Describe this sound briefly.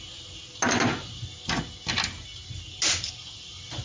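Small metal air fittings and a blow gun being handled and set down on a workbench: about half a dozen irregular clicks and knocks.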